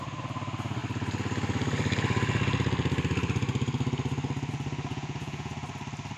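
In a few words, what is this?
motorcycle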